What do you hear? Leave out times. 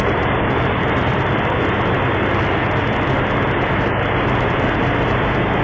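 Ship's engine running steadily with a low hum, under a constant rushing noise.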